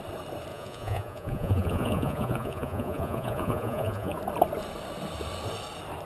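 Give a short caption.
A scuba diver's regulator breathing underwater, heard through a GoPro housing.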